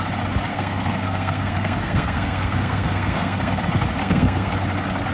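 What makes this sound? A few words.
combine harvester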